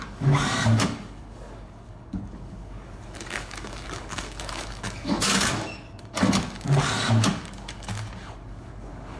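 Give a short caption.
Tabletop automatic banding machine cycling again and again as bundles are fed in.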